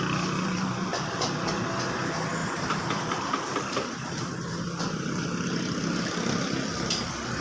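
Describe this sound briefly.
Street noise dominated by a steady low engine hum from motor traffic.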